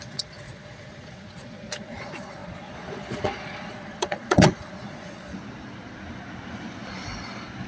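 Clicks from a 2024 Ram TRX pickup's driver's door handle and latch as the door is opened, then one loud sharp thump about four seconds in.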